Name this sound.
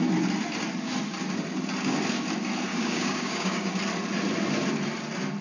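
engine sound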